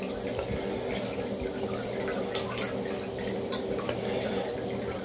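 Electric pet water fountain running: faint trickling and dripping of circulating water over a steady low hum.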